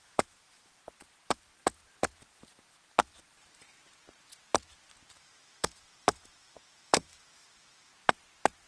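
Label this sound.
wood knocking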